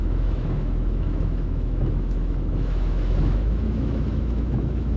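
Steady low rumble inside a slowly moving car, with wind and rain noise over it.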